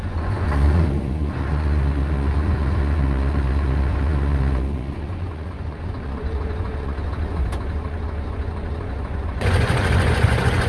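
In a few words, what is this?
truck engine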